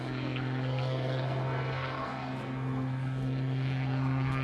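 Pitts S-2S Special aerobatic biplane's piston engine and propeller running steadily at high power overhead, growing louder at the start.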